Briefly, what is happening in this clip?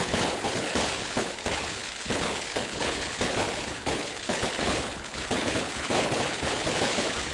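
Aerial fireworks display.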